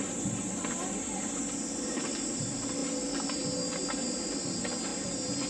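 A steady high-pitched insect drone, with scattered soft clicks and a low background rumble.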